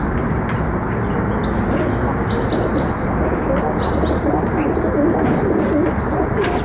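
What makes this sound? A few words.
birds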